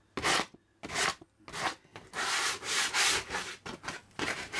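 A sheet of coarse 60-grit sandpaper rubbed by hand across rough pallet wood in separate back-and-forth strokes, a little under two a second, with short gaps between.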